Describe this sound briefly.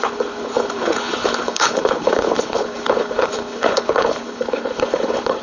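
Old dry wooden staved bucket of a hand-cranked ice cream freezer being gripped and pushed with gloved hands: a dense run of cracks, creaks and scrapes from the wood, over a steady hum.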